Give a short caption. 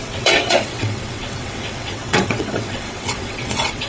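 Steel spoon clinking and scraping against a frying pan while stirring spice powders into a crumbly fried lentil filling.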